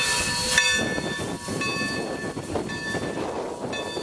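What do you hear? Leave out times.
Texas State Railroad No. 201 steam locomotive hissing steam as it moves slowly, with several steady whistle-like tones and regular exhaust chuffs.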